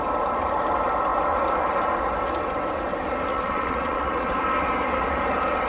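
Boeing 737-800's CFM56-7B turbofan engines on final approach: a steady jet rush with a thin fan whine that grows a little stronger in the second half as the airliner nears.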